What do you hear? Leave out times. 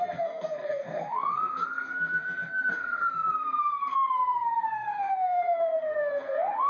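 Fire engine siren wailing.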